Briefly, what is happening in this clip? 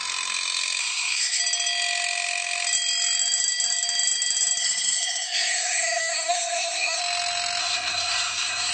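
The motor unit of a fire alarm bell, taken off its gong, running: the motor drives the striker in a fast, steady buzzing rattle.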